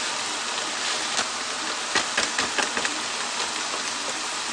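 Ground beef sizzling in a hot skillet: a steady frying hiss with a few sharp crackles, a cluster of them in the middle.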